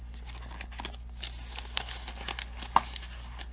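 Paper banknotes and cash envelopes rustling and crinkling as they are handled, with light taps and a sharper click about two and a half seconds in.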